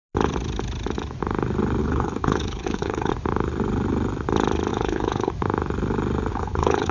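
Domestic cat purring steadily, the purr swelling and easing with each breath about once a second. It starts a moment in, after a brief silence.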